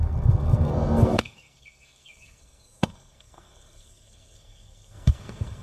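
Running stream water rushing and churning loudly. It cuts off about one and a half seconds in, followed by two sharp axe chops into wood a couple of seconds apart, with faint bird chirps between them.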